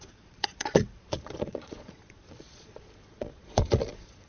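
Scattered clicks and knocks of handling in a boat, with a cluster about a second in and a heavy thump a little before the end.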